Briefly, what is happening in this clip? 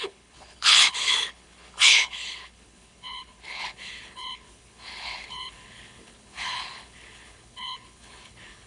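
A woman sobbing and gasping.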